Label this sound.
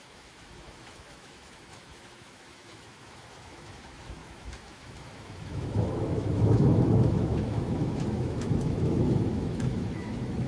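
thunderstorm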